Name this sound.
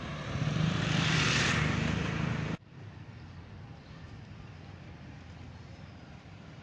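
motorbike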